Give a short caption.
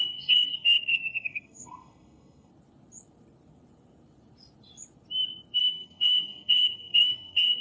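Kedasih cuckoo singing: runs of loud whistled notes, each run of about eight notes sliding down in pitch, repeated with short pauses.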